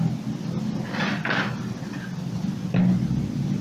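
Handling noises as a newly soldered power cord is fitted into an opened hair clipper's housing: a short scrape about one and a half seconds in, and a sharp click about three seconds in.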